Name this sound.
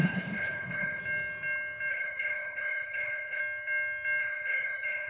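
crossing bell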